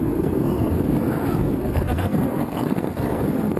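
Wind buffeting the microphone during a descent under a parachute canopy, a loud steady rumble. Faint voices break through now and then.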